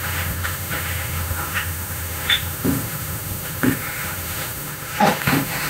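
Mostly quiet, with a few faint short vocal sounds from a baby bouncing in a doorway jumper, and one louder, sharp short sound about five seconds in.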